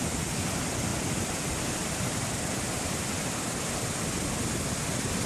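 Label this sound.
waterfall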